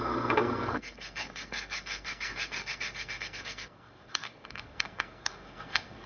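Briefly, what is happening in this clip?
Benchtop disc sander running, grinding the ends of a stack of thin wooden planks square against a miter gauge.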